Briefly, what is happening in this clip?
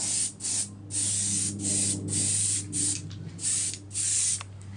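Airbrush spraying air and paint in about a dozen short hissing blasts, one after another, while it is flushed out to clear it of acrylic paint before it can clog. A steady low hum runs underneath.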